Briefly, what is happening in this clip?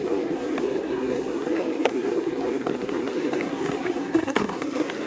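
Bicycle ride along a street: a steady rumble of tyres on the road and air moving past, with frequent small rattling clicks from the bike.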